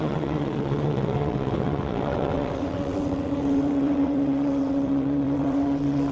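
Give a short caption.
Piasecki X-49A compound helicopter flying past fast in level flight: rotor and engine noise with several steady whining tones.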